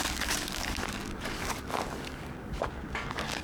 Nablus dump, walking through plastic material
project trans4m orchestra
אזור יהודה והשומרון, 1 August 2010